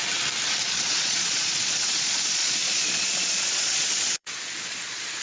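N-scale E3-series Shinkansen model train running along the track: a faint, steady hiss of wheels and motor that swells as the train passes. It cuts off abruptly about four seconds in, and a quieter hiss follows.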